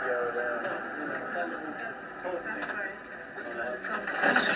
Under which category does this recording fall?
Sound effects > Vehicles